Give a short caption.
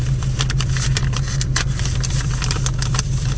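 Car engine idling as a steady low hum, heard from inside the cabin, with frequent crisp rustles and crackles of paper and packaging being handled.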